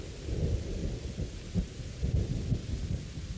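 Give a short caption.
Steady rain with rolling thunder.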